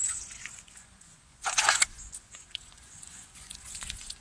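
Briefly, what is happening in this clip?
Wet clay-and-straw daub worked by hand onto a woven willow wattle panel: irregular soft slaps, squelches and rubbing as it is pressed on and smoothed.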